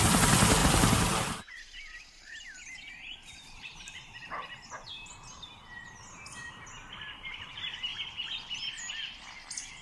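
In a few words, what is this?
helicopter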